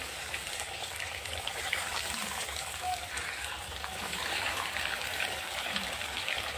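Hot oil sizzling and crackling steadily in a steel kadai as breadcrumb-coated vegetable chops deep-fry.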